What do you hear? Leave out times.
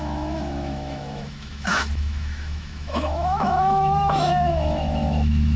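Kitten meowing in two drawn-out calls.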